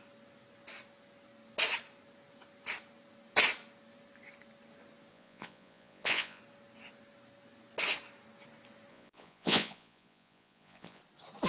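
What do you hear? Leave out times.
Domestic cat sneezing repeatedly.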